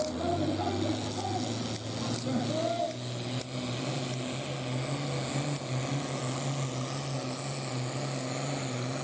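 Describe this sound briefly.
Diesel farm tractors pulling a weight sled, one after the other. The first engine works steadily under load with a high whine above it.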